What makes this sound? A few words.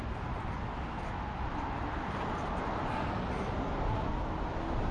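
bicycle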